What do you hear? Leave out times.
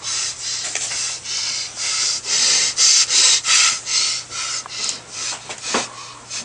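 A man breathing hard and fast in quick, rhythmic huffs, with a few sharp taps and a steady low hum underneath.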